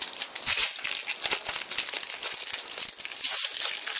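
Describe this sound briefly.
Foil wrapper of a Prizm trading-card pack crinkling as it is torn open and handled.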